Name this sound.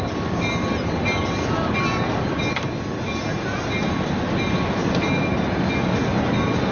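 train wheels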